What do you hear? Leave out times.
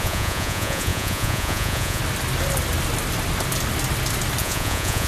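Steady rainfall.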